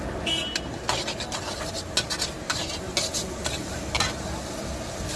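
Metal spatula scraping and clanking against a steel wok, tossing hakka noodles in irregular strokes over a steady low rumble. A sizzling hiss rises near the end.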